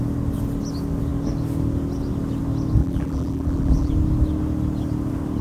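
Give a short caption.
Steady low hum of outdoor ambience, even in loudness, with birds chirping here and there.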